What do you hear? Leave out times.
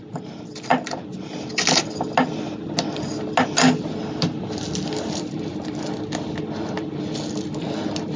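Sticky mochi dough being pulled apart and peeled off a wooden rolling pin on a counter.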